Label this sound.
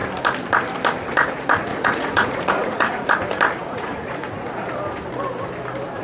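knocks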